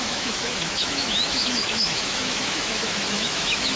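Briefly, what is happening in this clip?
Birds chirping in scattered clusters of quick high notes over a steady outdoor hiss, with a faint low murmur underneath.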